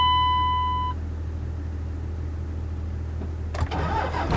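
A steady dashboard warning tone stops about a second in. Near the end, the 2002 Dodge Ram's 24-valve Cummins 5.9 L inline-six turbo diesel cranks briefly and fires up, catching quickly and settling into a run after the wait-to-start intake heater cycle.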